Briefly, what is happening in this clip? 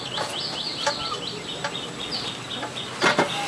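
Bird calling in the background, a quick run of short high chirping notes.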